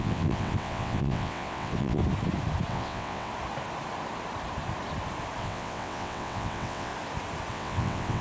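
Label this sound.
wind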